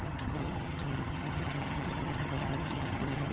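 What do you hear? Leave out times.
Wind buffeting the microphone of a camera riding on a moving bicycle.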